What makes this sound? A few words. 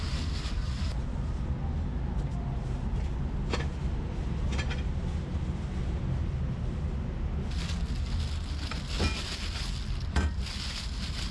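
meat cleaver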